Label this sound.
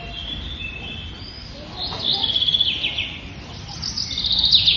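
animal call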